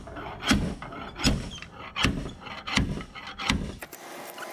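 Steel dent-pulling bar hooked onto the edge of a truck's hood, knocking about six times at an even pace, roughly one pull every three-quarters of a second, as a crease in the hood is worked out.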